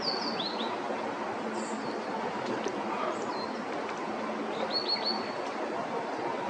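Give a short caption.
Forest ambience: small birds give short, high, downward-dipping chirps now and then, often in twos or threes, over a steady background hiss.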